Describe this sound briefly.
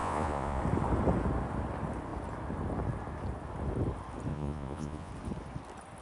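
Street ambience on foot.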